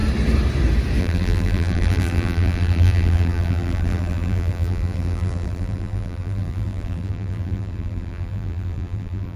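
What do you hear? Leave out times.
Freight cars of a slow-moving CSX manifest train rolling over the rails.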